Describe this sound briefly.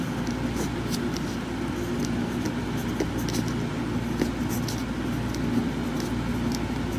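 Pen writing on paper: faint, irregular scratches and ticks of the pen tip as the working is written out, over a steady low hum.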